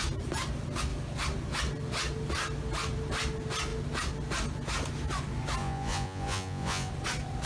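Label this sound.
paintbrush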